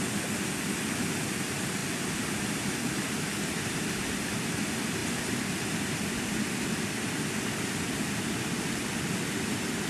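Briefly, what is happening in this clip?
Flash-flood water rushing down a rocky streambed, a steady, unbroken rush.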